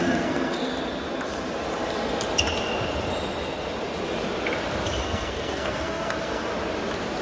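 Sports hall ambience from many table tennis games at once: scattered clicks and short pings of balls striking tables and bats, over a steady background hubbub.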